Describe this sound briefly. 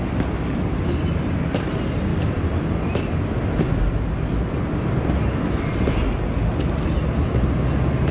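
Steady low rumble of city traffic, with faint short high chirps and a few light ticks over it.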